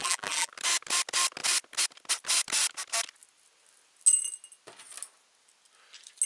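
Cordless drill-driver backing screws out of a plastic speaker housing: a quick run of short clicking bursts, about four a second, for about three seconds. Later come two brief light metallic clinks.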